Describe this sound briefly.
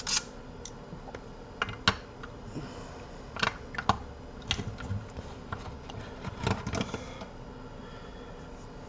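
Screwdriver working screws out of a car amplifier's metal chassis: irregular small metal clicks and short scrapes.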